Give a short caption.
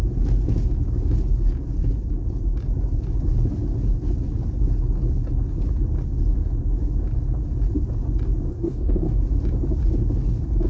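Steady low rumble of a vehicle driving: engine and road noise as heard from inside it, with faint scattered rattles.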